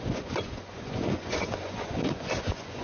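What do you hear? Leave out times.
A Pulaski chopping into the forest soil and duff, the strikes of someone digging fireline.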